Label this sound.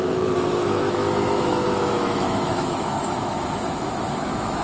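police siren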